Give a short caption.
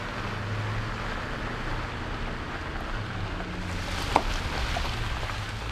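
Pickup truck engine running as it tows a loaded boat trailer away down a gravel driveway, its low hum shifting in pitch, over the steady crunch of tyres on gravel.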